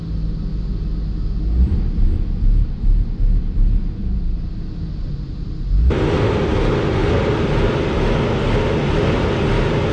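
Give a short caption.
Mercedes-Benz W124 E320's 3.2-litre straight-six engine running while parked.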